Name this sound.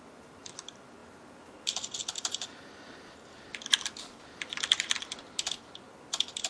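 keyboard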